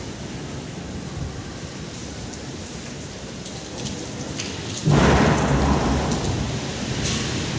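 Steady rain of a heavy storm, with a sudden loud thunderclap about five seconds in that rumbles for a second or so and fades.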